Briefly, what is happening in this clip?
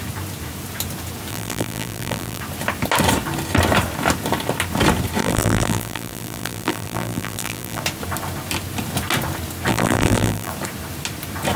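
Gym chalk reforms being crushed and crumbled by hand: dry, crunchy crackling and powdery crumbling in irregular handfuls.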